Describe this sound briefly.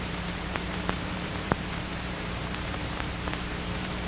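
Steady hiss and low hum of an old optical film soundtrack, with a few faint clicks scattered through it.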